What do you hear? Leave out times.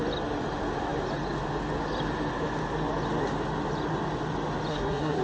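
A vehicle engine running at a steady low hum, over open-air background noise.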